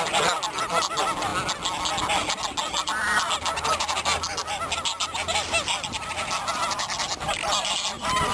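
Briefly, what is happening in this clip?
A flock of Canada geese and greylag geese on the water honking continuously, many short calls overlapping with no break.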